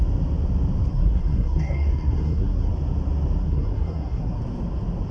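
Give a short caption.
Steady low rumble of engine, tyre and wind noise heard inside a car cruising at highway speed.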